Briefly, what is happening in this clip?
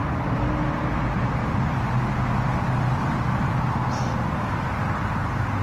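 A motor engine running steadily.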